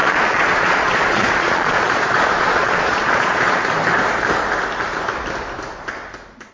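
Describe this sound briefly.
Audience applauding in a concert hall.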